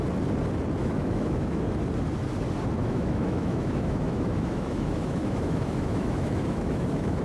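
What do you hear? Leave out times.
Boat motor running steadily under way, mixed with wind buffeting the microphone and water against the hull.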